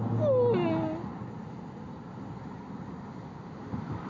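A woman's tearful whimpering wail: one high cry, about half a second in, that falls in pitch and lasts under a second.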